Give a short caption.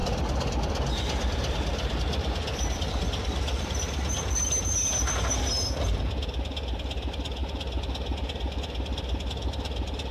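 Sulzer-engined British Rail diesel locomotive running.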